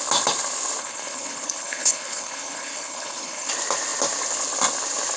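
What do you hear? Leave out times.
Chicken strips and vegetables sizzling steadily in a pot of simmering liquid. A few sharp taps cut through it.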